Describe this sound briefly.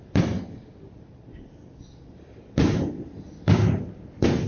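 Boxing gloves punching a hanging heavy bag: sharp thuds, singly and in quick combinations of two to four.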